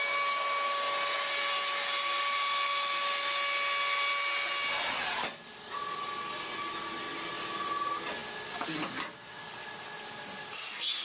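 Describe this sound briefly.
CNC milling machine running.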